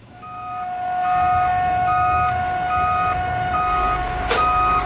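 A truck's reversing alarm beeping about once a second over a low engine rumble and a steady tone, with two sharp clicks near the end.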